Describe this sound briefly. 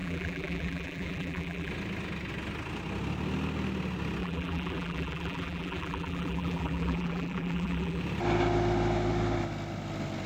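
Sonalika DI-50 RX tractor's diesel engine running steadily.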